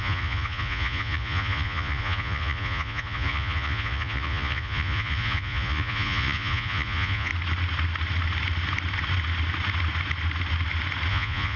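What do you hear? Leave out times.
A steady low engine drone under a constant hiss, with no change in pitch or level.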